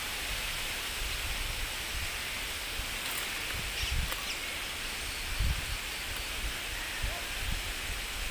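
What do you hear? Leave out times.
Leafy branches rustling as small fruits are picked off them into a plastic bag, over a steady outdoor hiss.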